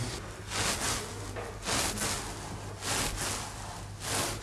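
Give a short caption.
Paintbrush work with emulsion wall paint: a quick rattle of rapid taps.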